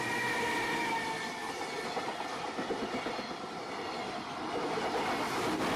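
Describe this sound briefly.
JR Freight EF210 electric locomotive hauling a long container freight train past at speed.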